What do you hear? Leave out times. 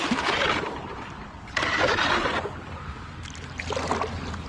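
Kayak being launched and paddled on calm water: irregular paddle splashes and drips.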